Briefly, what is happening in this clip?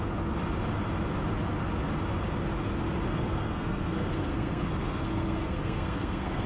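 Loud, steady machinery noise in a cargo ship's engine room: the slow-speed main diesel engine turning the propeller shaft at about 81 RPM, a constant hum over dense engine noise.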